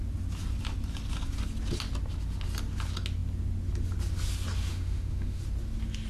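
A square of origami paper rustling and crinkling under the fingers as a flap is opened out and squash-folded flat: scattered soft rustles and small crease clicks over a steady low hum.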